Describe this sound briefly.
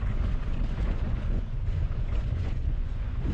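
Wind rumbling over an action camera's microphone as a mountain bike rides rough dirt and rock singletrack, with tyre noise and frequent rattles and knocks from the bike over the bumps.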